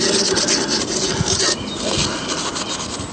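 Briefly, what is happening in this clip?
Small bristle detail brush scrubbing the plastic water-inlet surround and wall panel of a caravan, a quick run of short scratchy strokes, lifting off dirt.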